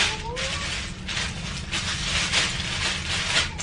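Crinkly plastic bag rustling in bursts while miniature liquor bottles are pulled out of it, with a short rising tone about half a second in.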